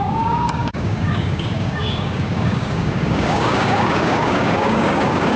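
Road traffic with vehicle engines running. From about three seconds in, a siren sounds a run of quick, repeated rising sweeps over it.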